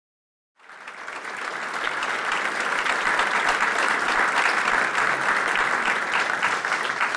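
Audience applauding, many hands clapping at once; it starts abruptly about half a second in, swells, and begins to die away near the end.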